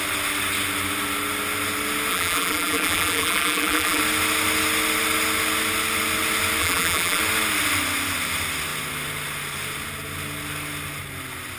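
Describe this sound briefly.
Snowmobile engine running at a steady cruising pitch that wavers a little.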